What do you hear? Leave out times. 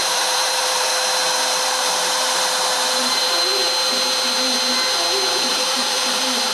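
Router spindle on an X-Carve CNC machine running at a steady high whine while a small bit carves the final pass into a pine plaque. Fainter irregular tones shift underneath as the head moves.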